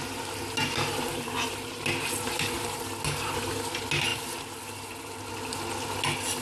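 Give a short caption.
A metal spoon stirring chicken curry in a stainless steel pot, clinking and scraping against the pot's sides about a dozen times, over the steady sizzle of the curry cooking.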